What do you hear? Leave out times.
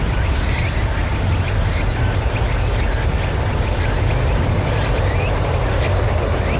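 Boeing 787-8 airliner with Rolls-Royce Trent 1000 engines on final approach.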